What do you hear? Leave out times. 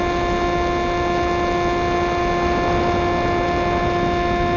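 Onboard sound of an electric FPV RC plane under power: a steady droning tone from its motor and propeller over rushing wind noise.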